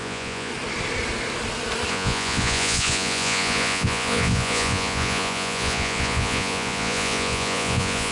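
Honeybees from an installed package buzzing in and around the emptied screened package box: a steady, even hum, with a few low thumps, the loudest about three and a half seconds in.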